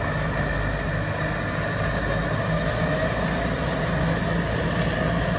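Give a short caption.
Toyota Hilux ute's engine running steadily at low revs as its front-mounted electric winch hauls it up a steep bank.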